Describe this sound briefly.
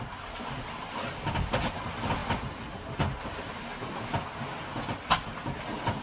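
Small boat underway on the sea: an uneven rumble with irregular knocks and thumps as the hull meets the waves, and wind on the microphone.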